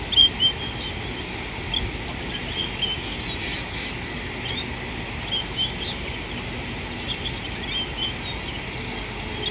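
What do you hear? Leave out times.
Bush ambience: a steady high-pitched insect drone, with many short bird chirps scattered over it and a few louder ones.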